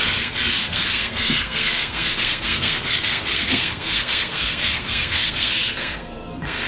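Hand sanding sponge rubbed quickly back and forth over drywall, about four strokes a second. The strokes stop for a moment near the end, then one short last burst follows. This is the final sanding of a drywall repair before painting.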